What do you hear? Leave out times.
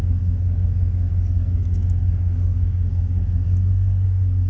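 Loud, steady low mechanical drone that holds an even pitch and level.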